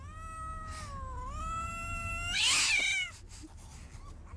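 Domestic cat giving one long, drawn-out yowl that dips slightly in pitch midway and rises again, ending about two and a half seconds in with a short, louder, harsher cry.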